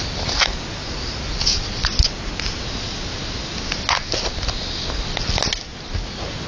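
Handling noise of a hand-held camera: a handful of sharp clicks and knocks over a low rustle as fingers and clothing rub against it.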